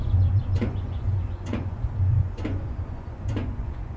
Escautpont US, Escautpont, France - Escautpont (Nord) - église St-Armand
Escautpont (Nord)
église St-Armand
Volée cloche grave